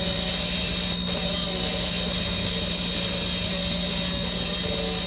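Steady low hum with an even hiss underneath: constant background drone with no distinct events.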